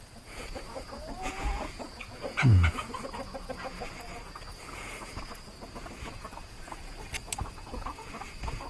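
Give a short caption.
Chickens clucking softly, with scattered short clicks and scuffs.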